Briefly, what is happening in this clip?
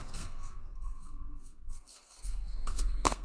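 Bowman baseball card packs being torn open.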